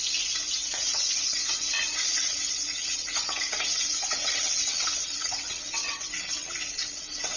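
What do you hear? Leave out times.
Hard-boiled eggs frying in hot oil with a pinch of turmeric, sizzling steadily. A steel spoon clinks against the aluminium pot now and then as the eggs are lowered in and turned.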